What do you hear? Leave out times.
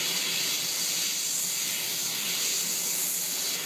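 CNC laser cutter cutting stainless steel: a steady hiss over a low machine hum.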